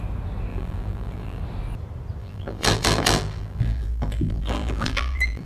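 Brass door knocker rapped three times in quick succession against a front door, about two and a half seconds in.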